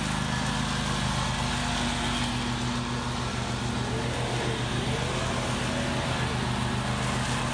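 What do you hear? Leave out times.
Exmark stand-on mower's engine running steadily with its blades turning as it mulches dry leaves on pavement.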